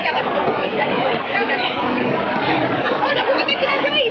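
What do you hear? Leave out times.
Indistinct chatter of many overlapping voices in a busy food-court dining hall, with no one voice clear.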